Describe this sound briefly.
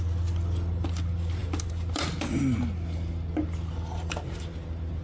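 Hand tools and loosened engine parts clicking and knocking as the top of the engine is taken apart.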